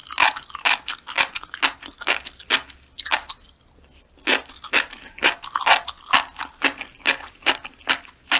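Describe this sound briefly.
Close-miked chewing of a mouthful of black flying fish roe (tobiko).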